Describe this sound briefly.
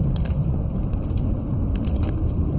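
Log fire crackling in a fireplace over a low wind that slowly swells and fades.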